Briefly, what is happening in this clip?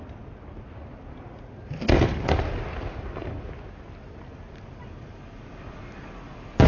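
Aerial fireworks shells bursting.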